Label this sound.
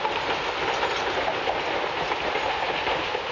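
steam train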